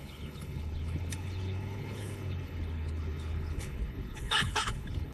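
Car engine and road noise heard from inside the cabin: a steady low rumble, with a brief voice near the end, before it cuts off suddenly about five seconds in.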